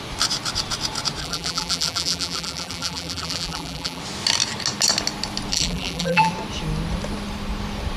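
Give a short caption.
Quick, repeated scrubbing strokes as carbon deposits are cleaned off a Honda Dash piston.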